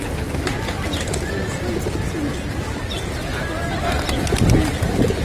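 A flock of feral pigeons crowding close, cooing, with wings flapping. A clatter of wingbeats rises about four to five seconds in.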